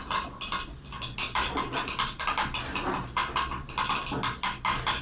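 Metal teaspoon clinking against a small glass in quick, even strokes, about four a second, stirring cold milk coffee until the coffee on top dissolves.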